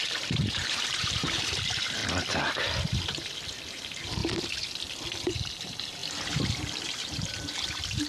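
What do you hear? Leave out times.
Water running out of the opened filter on a tractor-mounted sprayer's pump and splashing onto the soil.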